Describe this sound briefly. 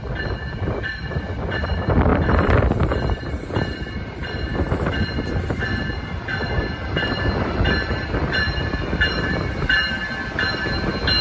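Amtrak Siemens ACS-64 electric locomotive moving slowly past at close range.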